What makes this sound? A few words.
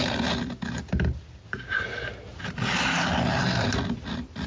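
knife sharpening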